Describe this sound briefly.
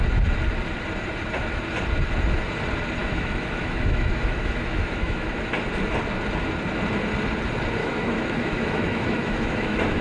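Cable car running on its street track, with a steady rumble and clatter and a few faint steady tones from the moving cable and running gear.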